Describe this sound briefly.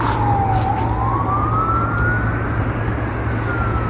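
A faint emergency-vehicle siren wailing.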